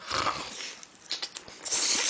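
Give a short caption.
Close-miked eating of a slice of cheese fry pizza: a bite.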